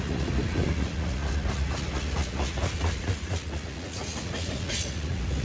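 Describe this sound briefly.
Freight train rolling past, its wheels clacking steadily over the rail joints under a continuous rumble.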